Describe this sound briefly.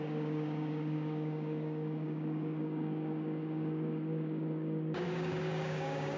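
Isotta Fraschini Tipo 6 LMH Competizione's 3.0-litre V6 hybrid race engine at high revs.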